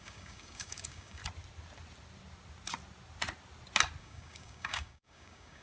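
A machete striking a thin bare branch in a series of irregular sharp chops, about seven in all, the loudest a little past the middle.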